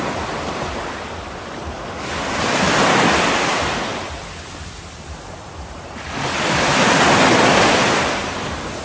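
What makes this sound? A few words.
ocean waves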